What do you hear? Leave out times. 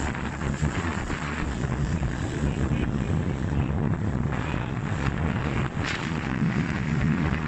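A motorboat running steadily at speed: a continuous engine drone mixed with wind on the microphone and water rushing past the hull.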